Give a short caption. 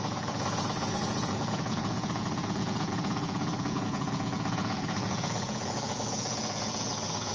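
Johnson Ocean Runner 225 V6 two-stroke outboard running steadily with its cowling off, just after a carburetor rebuild and a new VRO fuel pump hose.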